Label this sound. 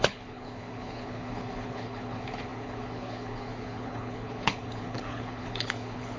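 kitchen appliance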